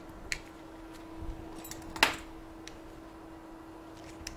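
A few sharp small clicks and taps of hand tools at a microsoldering bench, the loudest a little after two seconds in, over a steady low hum.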